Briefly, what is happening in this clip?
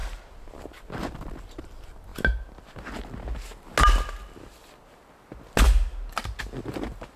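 A hatchet splitting firewood rounds on a chopping block.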